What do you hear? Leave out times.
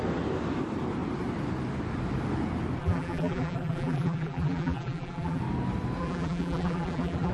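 Steady din of busy road traffic, a continuous engine hum with no break.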